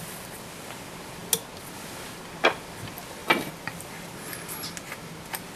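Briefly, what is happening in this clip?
About half a dozen sharp clicks and taps, spaced irregularly, from fly-tying tools being handled at the vise.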